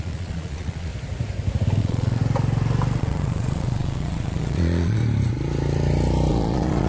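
Small motorbike engine passing close by. It gets louder about one and a half seconds in, its pitch shifts about halfway through, and it falls away near the end.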